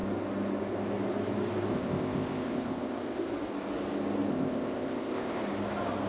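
A boat engine running steadily with an even low drone, over the rush of churning inlet water.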